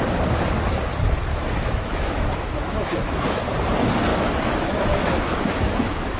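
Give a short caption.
Steady wind buffeting the microphone, with sea waves washing against the shore.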